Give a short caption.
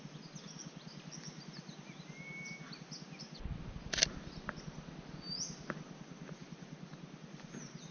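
Small birds calling in the bush: scattered short chirps and quick hooked, rising whistled notes, among them a golden whistler.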